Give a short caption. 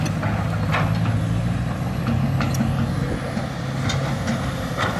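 Sumitomo SH210 hydraulic excavator's diesel engine working under load as it digs, its pitch rising and falling with the hydraulic moves, with scattered knocks and clanks from the bucket and boom.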